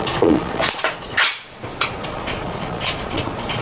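A few sharp gunshot reports on a shooting range, the loudest about one and a half seconds in, with fainter clicks between them.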